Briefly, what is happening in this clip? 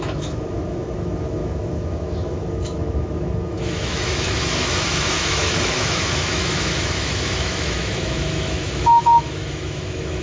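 Freight locomotive cab rumbling steadily on the move.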